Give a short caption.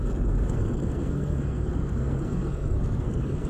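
Yamaha Aerox 155 scooter's single-cylinder four-stroke engine running while riding in traffic, its note rising and falling with the throttle. Other traffic engines sound around it.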